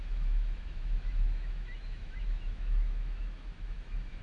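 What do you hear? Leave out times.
Surf breaking on the beach under a strong, uneven low rumble.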